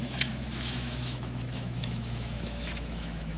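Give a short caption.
French bulldog puppies whimpering.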